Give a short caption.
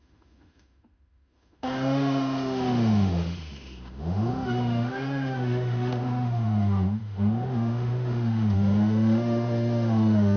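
Peugeot 106 car engine revved hard in repeated surges as the car strains up a muddy slope.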